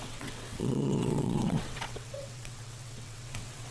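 A small dog growling once for about a second, a low, rough rumble starting about a second in.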